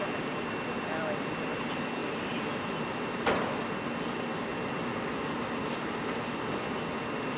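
Steady mechanical drone with a hiss, the running-engine and water noise of a fire scene, broken by a single sharp click about three and a half seconds in.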